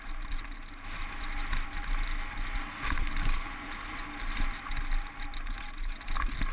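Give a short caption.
Downhill mountain bike running fast over a dirt trail: a steady rush of wind and tyre noise, with the bike rattling and sharp knocks now and then from bumps in the ground.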